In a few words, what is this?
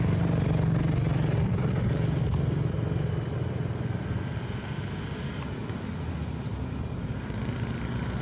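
truck engine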